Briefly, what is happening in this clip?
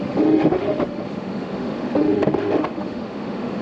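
Fiat 124 Spider electric wiper motor running.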